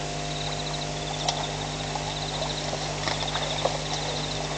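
African elephants' feet on dry twigs and gravel: a few sharp cracks and crunches, one about one and a half seconds in and several more around three to four seconds in. Under them runs a steady electrical hum, with a high pulsed chirping repeating in the background.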